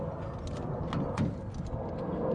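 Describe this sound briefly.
Scattered metal clicks and clinks from a van's ladder-rack clamp and strap buckle being worked by hand, over a steady hum that slowly sinks in pitch.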